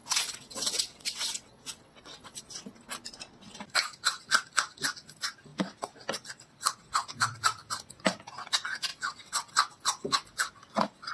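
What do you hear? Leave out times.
Close-miked chewing of crisp raw lettuce and vegetables: a long series of sharp, wet crunches.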